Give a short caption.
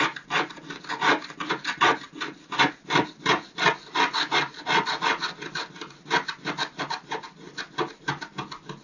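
Wooden stylus scratching the black coating off a scratch-art sheet in quick, short, repeated strokes.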